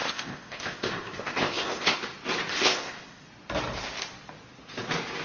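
Plastic snack bags crinkling as they are handled and set down for about three seconds, then plastic water bottles set down on a stone countertop with a dull knock about three and a half seconds in and a lighter one near the end.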